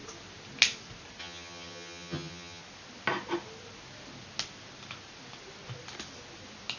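Scattered small sharp clicks and snaps of rubber loom bands and a hook working on a small plastic loom, as bands are lifted over the pegs for a fishtail bracelet. About six clicks, the sharpest about half a second in and a quick pair near the middle.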